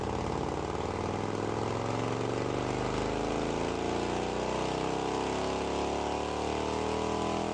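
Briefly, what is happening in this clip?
Harley-Davidson Milwaukee-Eight V-twin, fitted with a Rocket 474 bolt-in cam and running through a 2-into-2 exhaust with louvered baffles, making a full-throttle pull on a chassis dyno. It idles.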